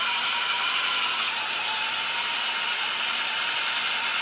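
Electric RC truck's motor and gears whining steadily at high revs, its tires spinning in the mud while the truck is held in place by hand.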